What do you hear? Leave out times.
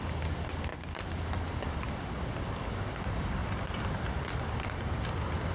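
Heavy typhoon rain falling in a forest: a steady hiss of rain with frequent sharp taps of large drops landing close by, clustered most thickly at a few moments.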